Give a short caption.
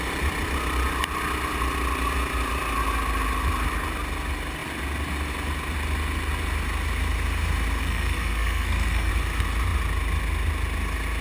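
Go-kart engine running under the driver, its pitch rising and falling as the kart accelerates out of corners and eases off into them, with heavy wind rumble on the microphone.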